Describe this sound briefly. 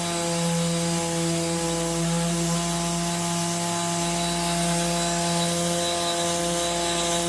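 Bosch Professional random orbital sander running steadily with a hum, its pad rubbing across a pine shelf to sand off the old finish.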